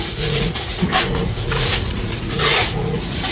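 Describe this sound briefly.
Metal tweezers and small parts clicking and scraping against the opened body of a Canon EOS 60D camera during disassembly: scattered light clicks.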